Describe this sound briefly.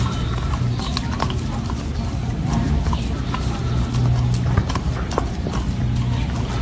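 German Shepherd puppy licking sticky peanut butter off a plastic spoon: faint, irregular wet smacking clicks of tongue and lips over a low steady hum.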